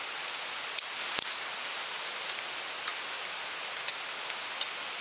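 Wood fire catching in a small titanium folding stove: sharp snaps and crackles of burning kindling and twigs, about one a second and the loudest about a second in, over a steady hiss.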